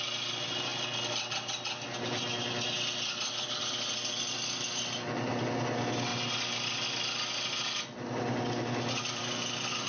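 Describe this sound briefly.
Homemade wood lathe running with a steady motor hum while a hand-held turning tool cuts the outside of a spinning wooden bowl blank, a rough continuous hiss of shavings peeling off. The cutting sound shifts a few times as the tool moves across the bowl.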